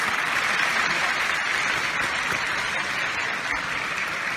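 Arena audience applauding: a steady, even wash of clapping that slowly dies down.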